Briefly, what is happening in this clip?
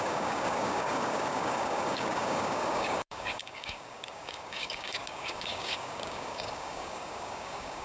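Forest ambience.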